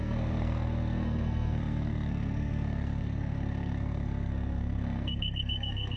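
Vehicle engine running steadily at low speed while driving along behind the cattle. About five seconds in, a quick run of high, evenly spaced beeps lasts about a second.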